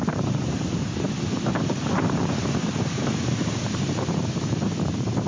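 Strong wind buffeting the microphone over the steady wash of breaking surf.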